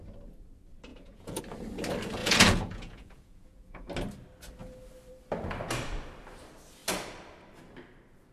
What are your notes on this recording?
The same elevator from ground floor to 5th floor